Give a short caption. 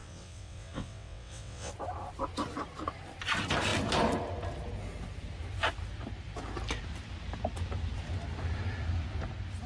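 Domestic hens clucking quietly, with a few short clicks and knocks over a low steady rumble.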